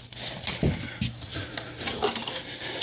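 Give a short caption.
Rummaging while searching for something: irregular rustling with scattered knocks and clatters as objects are moved about.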